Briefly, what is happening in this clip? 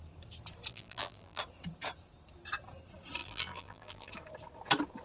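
Wood fire crackling under a cooking pot, with scattered small pops and ticks.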